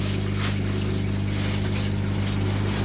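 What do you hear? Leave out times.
Aquarium equipment running: a steady low pump hum with faint water trickling and splashing.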